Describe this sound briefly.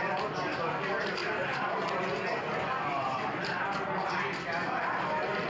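Low background chatter of voices around a poker table, with frequent sharp clicks of clay poker chips being handled and shuffled.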